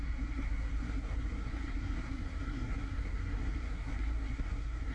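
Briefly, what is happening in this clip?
Single-engine Cessna's piston engine and propeller drone, heard inside the cabin on approach to land.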